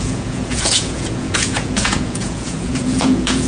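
A deck of oracle cards being shuffled by hand: a handful of light, irregular card clicks and slaps.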